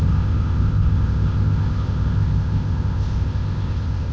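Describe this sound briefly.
Ford Mustang's engine and road noise heard inside the cabin while driving: a steady, low drone with no marked revving.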